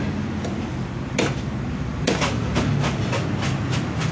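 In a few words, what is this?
knife chopping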